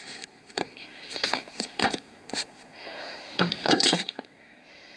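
Handling noise: several sharp knocks with rustling in between as the recording phone is moved about and set down beside a curtain.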